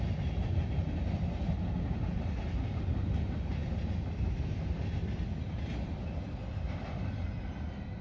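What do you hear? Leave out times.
Freight cars (covered hoppers and tank cars) rolling past at speed.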